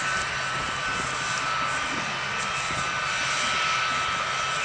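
Jet airliner's engines running as it rolls along the runway: a steady rumble with a high, even whine over it.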